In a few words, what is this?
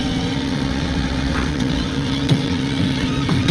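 skid steer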